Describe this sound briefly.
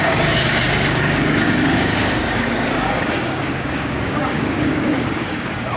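Street food stall ambience.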